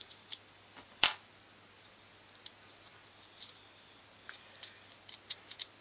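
Small plastic and metal parts of a dismantled starter relay clicking and tapping as they are handled and pushed together: scattered light ticks, the sharpest about a second in.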